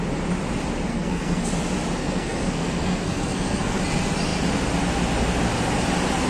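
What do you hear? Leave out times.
Coach bus driving slowly onto a ferry's enclosed vehicle deck, its engine running over a steady low machinery hum.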